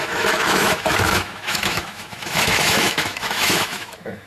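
Crumpled newspaper packing paper crinkling and rustling as it is handled and pulled out of a cardboard box, in several bursts that die down near the end.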